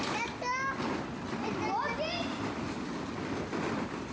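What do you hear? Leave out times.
High-pitched children's voices and other people's chatter in the background, over the steady rolling of a loaded flatbed trolley's wheels.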